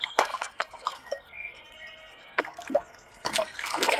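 A hooked fish, which the angler takes for a roach, splashing and thrashing at the surface as it is drawn to the landing net: a run of sharp, irregular splashes and drips.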